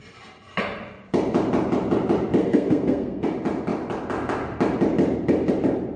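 A tiling mallet tapping a large ceramic floor tile down into fresh adhesive, bedding and levelling it. One strike just before a second in, then rapid repeated knocks, about four or five a second, for some five seconds.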